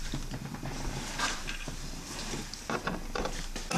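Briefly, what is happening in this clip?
Plastic clicks, taps and scrapes of a trim tool prying the tweeter cover off a Mercedes-Benz GLE's door panel, irregular and scattered.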